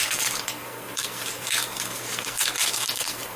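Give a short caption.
Wrapper of a Panini Prizm trading-card pack crinkling and crackling as it is torn open and handled.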